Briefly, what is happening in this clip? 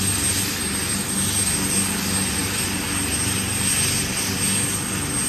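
Helicopter running steadily: an even rush of rotor and engine noise over a low, steady hum.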